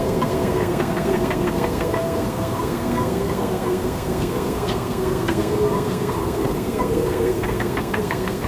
workum, het zool: marina, berth h - the city, the country & me: marina, aboard a sailing yacht
wind blows through the rigging
the city, the country & me: july 16, 2009